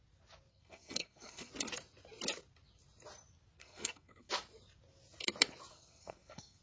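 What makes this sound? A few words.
sewing machine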